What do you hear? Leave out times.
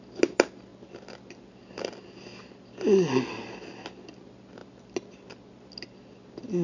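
Close-up crunching and chewing of hard chunks of compacted starch powder, with irregular sharp crunches throughout.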